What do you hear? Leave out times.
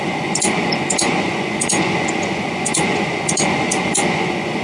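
Computer mouse clicking: about twenty single, sharp clicks at irregular intervals, faint, over a thin steady background tone.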